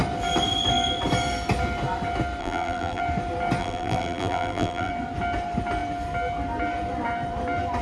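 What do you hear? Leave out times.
A JR 383 series electric limited-express train runs past on a far track and pulls away, its wheels clicking irregularly over rail joints, with a steady high tone underneath.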